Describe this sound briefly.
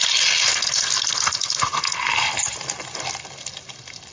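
Half a tomato squeezed and crushed in a bare hand: wet squelching of juice and pulp with many small crackles.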